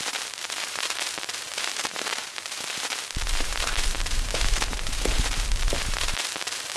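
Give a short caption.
A crackling hiss, like surface noise, with two stretches of low rumble.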